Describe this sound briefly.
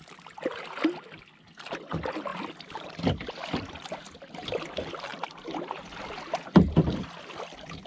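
Kayak paddling on calm water: a double-bladed paddle dipping and pulling in uneven strokes, with splashing and dripping water.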